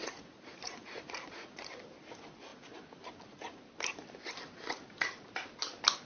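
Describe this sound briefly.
Six-month-old Akita puppy chewing at a sticky toffee gumming up her mouth: a rapid, irregular run of sharp smacks and clicks of jaws and tongue.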